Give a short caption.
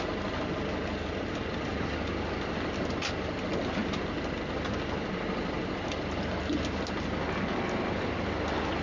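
A boat's engine running steadily, with a few sharp knocks and clicks now and then.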